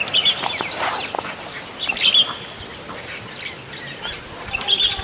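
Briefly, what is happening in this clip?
Birds chirping and calling in several short bursts over a quiet natural background.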